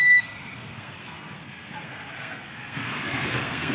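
A short high radio beep on the air-to-ground comm loop, right after a comm-check call, marking the end of the transmission. It is followed by faint hiss on the open channel that swells about three seconds in.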